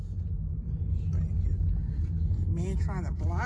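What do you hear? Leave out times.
Road and engine noise inside a moving car's cabin.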